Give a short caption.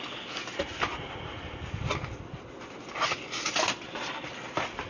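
Cardboard packaging being handled and opened by hand: irregular rustling and scraping of the corrugated box and paper packing, with a few sharper knocks, as a paperback book is pulled out.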